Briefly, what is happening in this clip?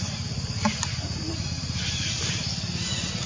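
Outdoor ambience: a steady low rumble and hiss.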